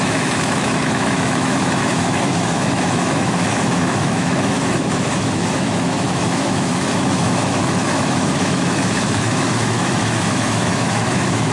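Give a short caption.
Drag-racing engine idling loudly and steadily, holding one pitch with no revs.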